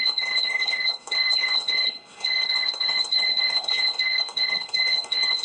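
Salton electric pressure cooker's control panel beeping rapidly, about four short beeps a second with a couple of brief pauses, as the cooking-time button is pressed to step the timer up toward 45 minutes.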